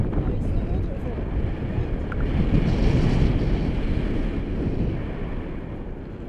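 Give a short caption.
Wind rushing over the microphone of a pole-held camera in paraglider flight.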